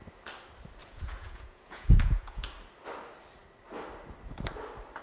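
Celluloid-type table tennis ball clicking off paddles and the table as a long serve is received with a backhand. A few sharp ticks are spread across the moment, with a louder thump about one and a half seconds in.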